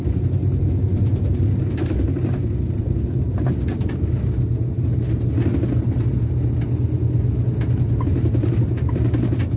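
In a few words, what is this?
bus engine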